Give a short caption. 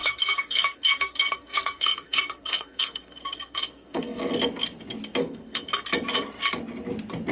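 Steel pipe wrench clinking and scraping on black iron pipe and fittings as it is worked onto the joint to check that it is tight.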